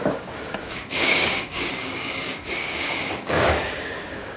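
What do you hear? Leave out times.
A young man breathing heavily through his mouth in agitation.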